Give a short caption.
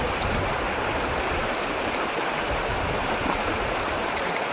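Small mountain creek flowing, a steady rush of water.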